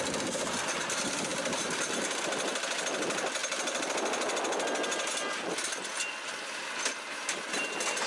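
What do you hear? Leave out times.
Rail-mounted track maintenance machine running, with rapid rattling hammering from the tie-gang's track tools.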